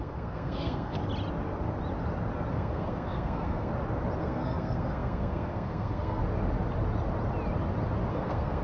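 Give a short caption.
Steady low outdoor rumble, growing slightly louder, with brief runs of short, high, downslurred bird calls.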